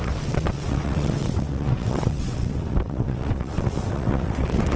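Wind buffeting the microphone aboard a small motorboat running at speed over choppy water, with the rush of its wake and frequent splashes of spray off the hull.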